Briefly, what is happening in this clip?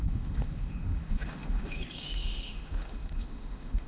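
Kayak paddle strokes: the blades dipping and splashing with water dripping off them, over a steady low rumble.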